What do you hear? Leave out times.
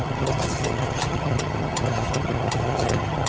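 Inside a car's cabin: steady engine and road hum with a turn signal clicking while waiting to turn left.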